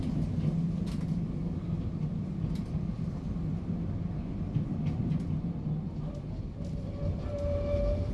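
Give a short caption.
Historic electric tram running along the street, heard from inside its wooden passenger compartment: a steady low rumble of wheels on rails and running gear, with a few sharp clicks and knocks along the way.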